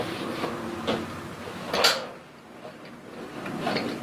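Metal pole of a bedside laptop table being twisted down into its base tube: a grinding scrape of metal on metal with several knocks, the loudest about two seconds in, then a quieter stretch.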